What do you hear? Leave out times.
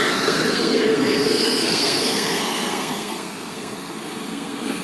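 Small turbine engine of a radio-controlled F-100 Super Sabre model jet running, a steady rush with a high whine. Late on, the whine sweeps up and down in pitch and the sound dips briefly as the jet taxis off.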